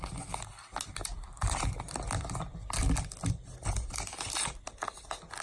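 Wrapper of a Topps Heritage baseball card blaster pack being torn open and crinkled by hand, in a series of short rips and rustles.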